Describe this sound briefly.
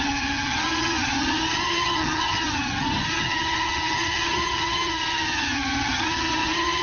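Cinelog 35 FPV cinewhoop drone on a 6S battery in flight, its motors and propellers whining, the pitch rising and dipping as the throttle changes.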